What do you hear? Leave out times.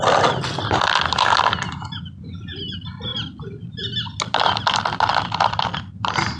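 Plastic toy tractor and trailer pushed over concrete strewn with feed pellets.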